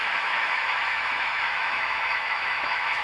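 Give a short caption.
HO-scale model train running on the layout's track out of view.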